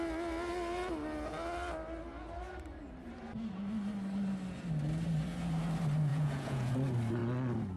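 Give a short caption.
Race car engines revving hard on an off-road track: a kart cross buggy and a Toyota Corolla rally car. The pitch climbs and drops repeatedly through gear changes and lifts, and the tyres squeal as the cars slide on the dirt.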